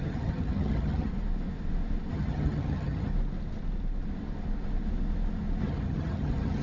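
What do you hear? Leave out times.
Cabin noise inside a Boeing 787-8 taxiing after landing: a steady low rumble from its Rolls-Royce Trent 1000 engines at idle.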